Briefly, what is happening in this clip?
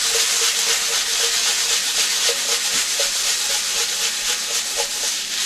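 Diced potatoes and sausage frying in a skillet.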